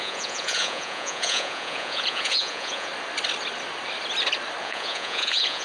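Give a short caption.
Many short bird chirps and calls, scattered irregularly, over a steady background hiss.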